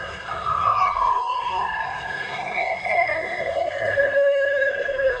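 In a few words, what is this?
siren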